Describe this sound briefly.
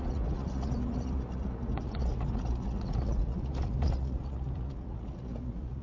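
Car interior driving noise: a steady low rumble of engine and tyres on the road, with occasional small rattles and clicks.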